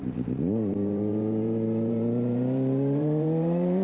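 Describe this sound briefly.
Suzuki GSX-S750's inline-four engine through an Akrapovic slip-on exhaust while riding: it holds a steady cruise.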